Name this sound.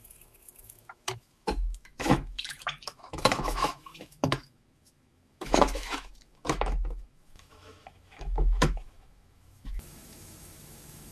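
pouring water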